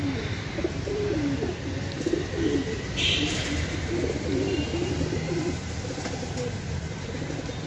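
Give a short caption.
Caged domestic pigeons cooing, one low rolling call after another, over a steady low rumble.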